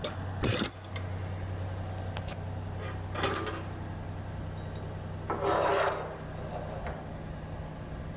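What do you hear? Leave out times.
Steel plates knocking and clanking as they are handled and set down on a steel bench.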